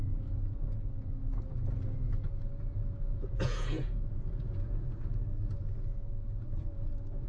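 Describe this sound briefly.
Ponsse Scorpion King forest harvester's diesel engine running steadily, heard from inside the cab, with a steady hydraulic whine over the drone.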